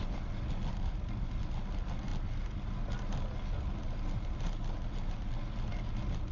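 Steady low rumble of wind and road noise on the camera's microphone while riding a bicycle through city streets, with passing traffic mixed in.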